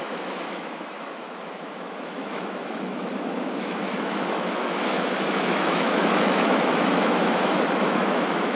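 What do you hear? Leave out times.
Ocean surf washing onto a beach.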